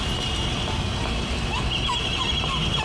United States Minor Outlying Islands - laysan albatross dancing ...
Sand Island ... Midway Atoll ... laysan albatross dancing ... Sony ECM 959 one point stereo mic to Sony Minidisk ... background noise ...
25 December 1997, 10:30